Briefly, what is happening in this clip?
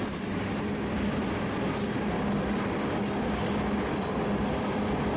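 Union Pacific freight train rolling past, a steady loud rumble of wheels on rail.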